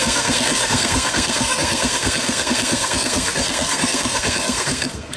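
2013 BMW X3's 2.0 L turbocharged N20 four-cylinder engine being cranked over on the starter with a compression gauge fitted to cylinder 3, giving a fast, even rhythm of compression strokes that stops near the end. This is a compression test, and cylinder 3 reads low, about 82 PSI.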